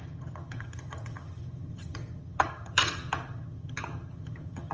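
Hand screwdriver tightening the mounting screws of a plastic RO/DI filter head on a metal bracket: scattered light clicks and taps of tool, screws and plastic, with two sharper clicks a little before the middle.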